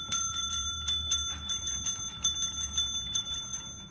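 Counter service bell (desk bell) struck over and over by a dog, about four or five rings a second in an uneven patter, the last ring fading out near the end.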